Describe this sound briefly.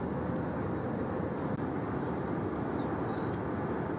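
Steady cabin noise of an Airbus A321-200 airliner at cruise altitude, heard from a passenger seat: an even, unchanging rush of airflow and engine noise, heaviest in the low range.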